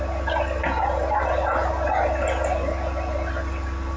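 A steady low hum with faint, indistinct sounds over it during the first half.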